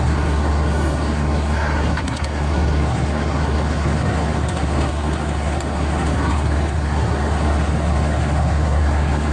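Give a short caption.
Kubota combine harvester's diesel engine and threshing machinery running steadily, with a Powertrac tractor's diesel engine running close by. The result is a loud, even machine drone with a deep engine hum.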